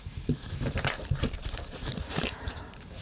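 Tarot cards being handled: drawn off the deck and turned over, card stock rustling and sliding with scattered light clicks and taps.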